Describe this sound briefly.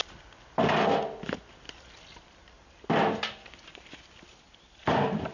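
Stihl MS 231 C two-stroke chainsaw, with a freshly sharpened .325 chain, cutting through logs at full throttle.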